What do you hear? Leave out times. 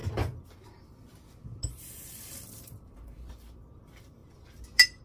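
Cutlery and dishes clattering as they are handled, in two runs of quick strikes.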